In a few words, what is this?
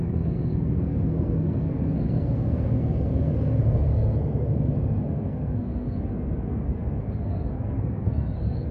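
vehicle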